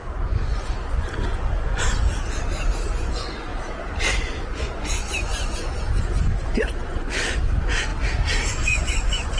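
Strong wind buffeting the microphone: a constant low rumble with gusty rustling surges. A few short high chirps come through around the middle and again near the end.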